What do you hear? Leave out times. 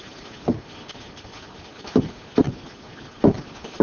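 Stylus tapping on a touchscreen during handwriting.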